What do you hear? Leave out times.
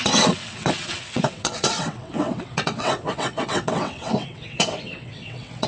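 Steel spatula stirring and scraping a soybean and potato filling around a hot metal kadai, with quick, repeated metal-on-metal scrapes.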